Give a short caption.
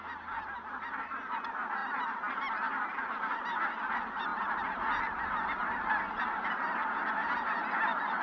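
Large flock of geese, Ross's geese among them, calling all at once in a dense, continuous chorus of overlapping honks and cackles.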